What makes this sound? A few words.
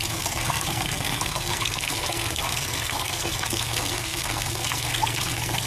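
trickling water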